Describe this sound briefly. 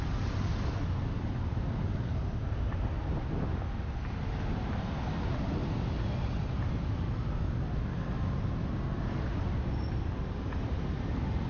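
Steady city street traffic noise of passing vehicles, heaviest in the low end.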